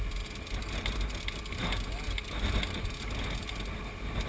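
Steady low rumble of a boat out on open water, with faint voices in the background.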